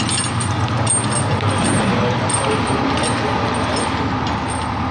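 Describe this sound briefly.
A truck-mounted crane's engine running steadily as it lifts a load, with scattered light metallic clinks over it.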